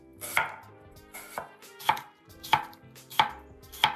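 Kitchen knife slicing an apple thinly on a bamboo cutting board: six crisp knocks of the blade through the apple onto the wood, roughly one every half second to second.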